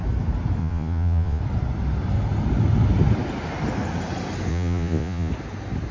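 Street traffic at an intersection: a steady low rumble of car engines, with a car passing close by about two and a half to three and a half seconds in, its engine and tyre noise swelling and then easing off.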